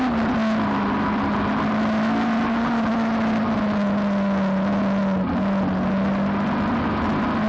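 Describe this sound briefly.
Peugeot 306 race car's four-cylinder engine running hard at high revs throughout. Its pitch rises and falls gently, with a few short dips as the throttle comes off.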